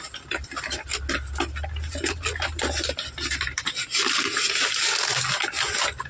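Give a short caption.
Thin plastic sheeting crinkling and rustling under hands pressing a wrapped lump of damp firework star composition down over a wire mesh, with many small irregular ticks and crackles.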